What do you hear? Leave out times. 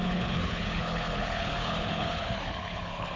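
Polaris Ranger Northstar side-by-side on rubber snow tracks driving through snow with its engine running in a steady drone.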